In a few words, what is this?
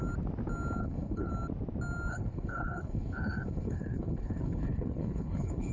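variometer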